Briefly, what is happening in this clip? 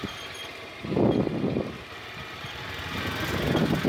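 Motorcycle engine running at low speed on a rough, wet dirt road. The engine note rises and falls several times with the throttle.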